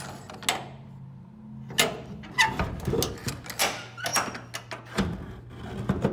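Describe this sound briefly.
Barn door being shut and latched by hand: a metal ring-handle latch and a steel bar clank and knock repeatedly against the wood and metal siding, over a steady low hum.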